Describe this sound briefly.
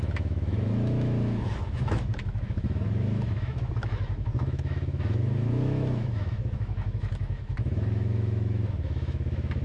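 Polaris RZR side-by-side's engine running at low speed while crawling over rocks.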